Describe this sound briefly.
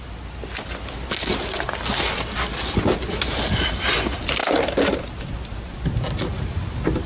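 A spanner clicking and scraping on a corroded mud-guard bolt under a Land Rover's wheel arch.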